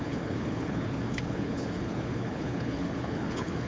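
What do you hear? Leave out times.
Steady low hum of a car's engine idling, heard from inside the cabin.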